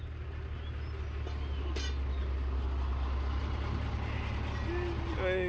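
Palm-oil fruit lorry's engine idling steadily with a low hum, with one sharp metallic clank about one and a half seconds in as the rear tailgate latch is worked.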